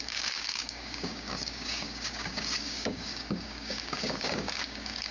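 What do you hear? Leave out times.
Clear plastic bags around model-kit parts runners crinkling as they are handled and shuffled.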